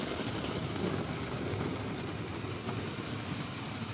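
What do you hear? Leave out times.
Hornby OO-gauge model train running on the layout's track: a steady electric motor whir with wheels rattling over the rails, growing louder and fainter by turns.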